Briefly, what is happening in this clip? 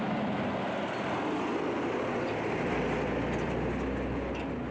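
City street traffic, with a heavy truck's engine running close by as it moves past.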